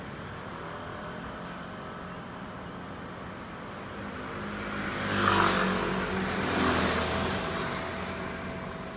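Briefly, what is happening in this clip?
Street traffic: a steady hum of cars and motor scooters.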